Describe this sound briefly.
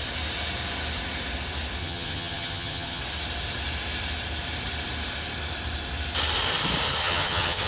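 Oxy-fuel cutting torch on an automated carriage hissing steadily as its flame cuts through thick steel plate.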